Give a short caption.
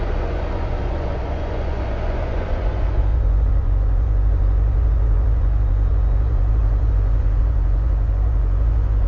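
Narrowboat's diesel engine running at cruising speed, a steady low throb heard from aboard the boat.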